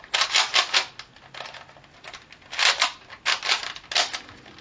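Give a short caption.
Rapid clicking and clacking of a plastic 3x3 Rubik's cube as its layers are turned fast one-handed, in quick runs of turns broken by short pauses.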